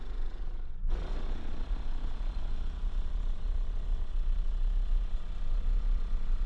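Car-audio subwoofer in a VW Polo playing a loud, very deep, steady bass tone, with a short break about a second in.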